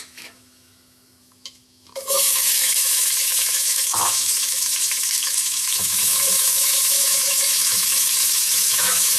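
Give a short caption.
Garlic cloves and whole spices frying in hot olive oil in a pot.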